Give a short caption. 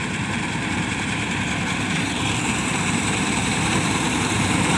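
Self-propelled combine harvester cutting a standing wheat crop, its engine and threshing machinery running steadily and growing louder as it comes closer.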